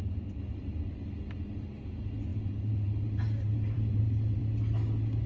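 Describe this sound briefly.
Airliner cabin noise while taxiing.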